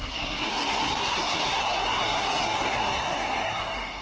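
Diesel multiple unit train passing over a level crossing. It swells to its loudest about two seconds in and fades as it goes by, with a high whine over the rumble.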